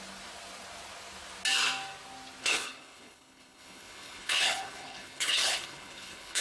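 Metal spatula scraping and knocking against a wok as minced beef and pork is stir-fried, in five separate strokes with a ringing metallic tone, the first about one and a half seconds in. A faint sizzle of frying runs underneath.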